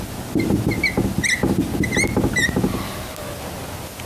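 Dry-erase marker writing on a whiteboard: quick scratchy strokes of the felt tip, with a run of short high squeaks between about half a second and under three seconds in.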